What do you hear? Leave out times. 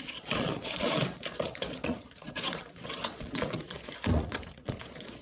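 Box cutter slicing and scraping through packing tape on a cardboard box, with irregular tearing, crinkling and scratching of tape and cardboard.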